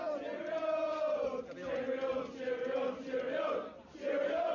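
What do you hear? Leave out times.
Football crowd of supporters chanting and singing together in unison.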